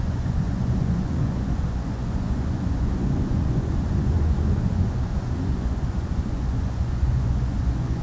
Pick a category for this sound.
Soundscapes > Nature